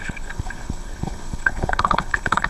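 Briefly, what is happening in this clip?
River water heard through a camera held underwater.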